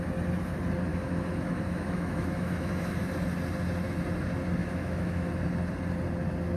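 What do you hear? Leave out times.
Kubota DC-105X combine harvester running steadily as it cuts rice: an even diesel engine hum that does not change in pitch or loudness.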